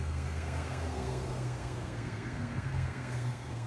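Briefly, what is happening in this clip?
City bus pulling away from the stop.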